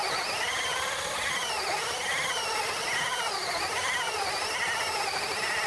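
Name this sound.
drill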